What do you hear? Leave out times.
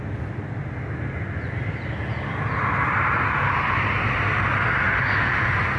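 Road traffic: a steady low rumble.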